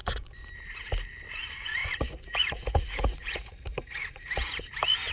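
Losi Micro 1:24 rock crawler's small electric motor and gears whining in short bursts, the pitch rising and falling with the throttle, as it crawls over rocks. Sharp clicks and knocks of the tyres and chassis against the stones come in between.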